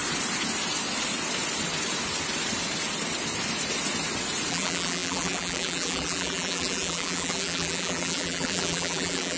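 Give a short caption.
Heavy rain pouring down together with the rush of a muddy flash-flood torrent, a steady, loud, unbroken noise.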